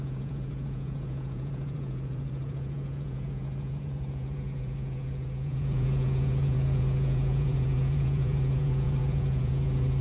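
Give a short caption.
Helicopter in cruising flight, heard from inside the cabin: a steady, loud drone of engine and rotor that holds one low pitch throughout.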